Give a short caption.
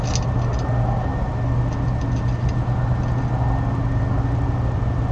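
A steady low hum with a thin high whine above it runs throughout.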